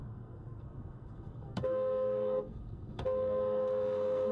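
A car horn sounds twice, a short blast and then a longer one, over steady road and engine noise.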